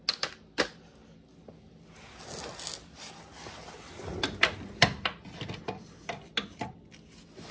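Hand socket ratchet clicking in short irregular spells, with sharp knocks and clinks of metal tools, while working loose an engine motor mount bolt.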